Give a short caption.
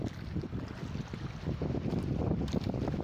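Steady wind buffeting the microphone over the sound of water against a small boat at sea.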